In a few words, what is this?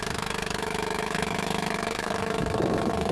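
paper flapping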